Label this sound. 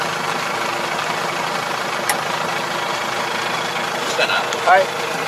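tractor engine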